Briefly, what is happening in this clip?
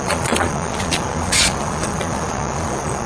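Short, sharp clicks of a hand tool and fasteners as the plastic splash guard is fastened back into the front wheel well: a few scattered clicks.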